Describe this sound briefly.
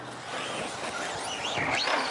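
Radio-controlled trucks' motors whining as they run up to a jump ramp.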